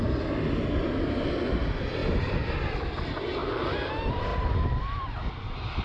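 Jet noise from the four turbofan engines of a Lockheed C-5M Galaxy transport as it flies low overhead: a loud, steady, deep rumble.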